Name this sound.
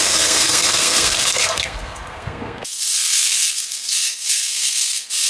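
water tap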